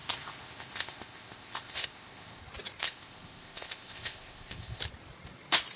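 Short sharp clicks at irregular intervals, the loudest about five and a half seconds in, from a knife cutting and tapping at the trimmed end of a sugar palm's male flower stalk. Behind them is a steady high insect buzz.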